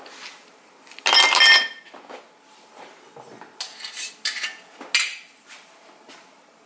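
Hard objects clinking: one loud clink with a ringing tone about a second in, then a few shorter clatters.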